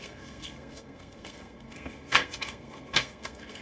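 Paper banknotes being handled and shuffled together into a stack: quiet at first, then a few short, crisp rustles and flicks of the bills in the second half.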